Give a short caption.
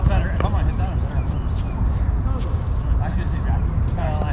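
Pickleball paddles striking a hollow plastic ball in doubles rallies: a string of sharp pops at irregular intervals, some loud and close, others fainter.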